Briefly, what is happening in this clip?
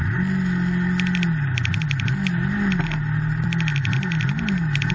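Yamaha snowmobile with an MCX turbo kit running hard through deep snow, its engine pitch rising and falling again and again as the throttle is worked.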